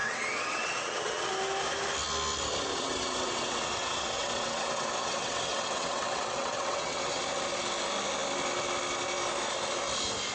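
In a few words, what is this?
metal-cutting saw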